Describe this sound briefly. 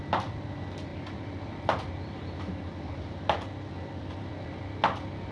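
String mop being worked across a wet tiled floor.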